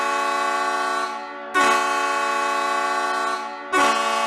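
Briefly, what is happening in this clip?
Ice hockey goal horn sounding three long blasts, the third the longest, each a steady, unwavering tone.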